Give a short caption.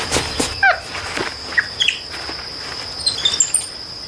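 Tropical forest ambience: a steady high insect whine with a few short bird chirps, and scattered crackling snaps and rustles of twigs and leaf stems as a monkey handles them while feeding on a branch.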